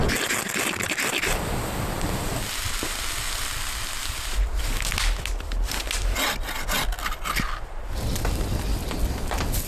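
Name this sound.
branch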